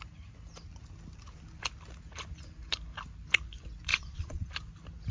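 A boy chewing a whole grilled small crab close to the microphone, with sharp crunches roughly twice a second.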